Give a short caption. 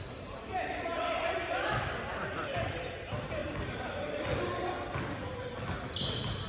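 A basketball bouncing and being dribbled on a hardwood gym floor in a pickup game, with players' voices calling out, all echoing in a large gymnasium.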